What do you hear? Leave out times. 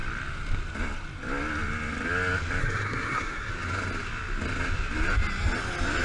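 KTM 200 EXC two-stroke single-cylinder engine running hard on a dirt motocross lap, its revs rising and falling with throttle and gear changes.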